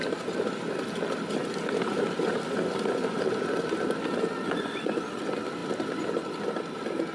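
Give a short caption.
Soft, irregular scrapes and dabs of hands pressing and smoothing a wet clay pot, with a steady faint hum behind.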